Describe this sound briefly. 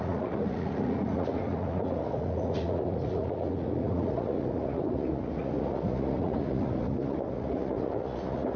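Chikuho Electric Railway train running at speed, heard from inside the car.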